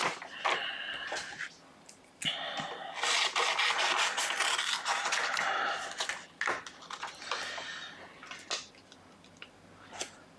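Squares of diamond-painting cover paper rustling and sliding as they are handled and laid over the canvas, with a few sharp taps and clicks.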